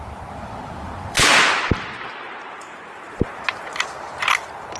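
A single rifle shot from a Ruger American Ranch bolt-action rifle in .350 Legend about one and a half seconds in, followed half a second later by one short sharp knock. Near the end comes a run of metallic clicks and clacks as the bolt is worked to chamber the next round.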